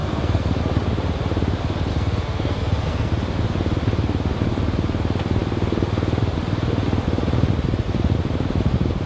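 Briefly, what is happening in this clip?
Steady engine and road noise from a vehicle driving, even throughout with a faint steady whine above it.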